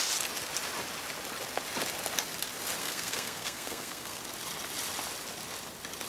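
Dead branch with dry twigs dragged through brush and over the ground. A loud rustling scrape fades about half a second in, then comes fainter crackling with scattered small snaps.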